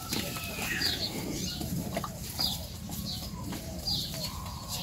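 Farmyard bird calls: a short high chirp repeating about every second, with fainter low clucking calls.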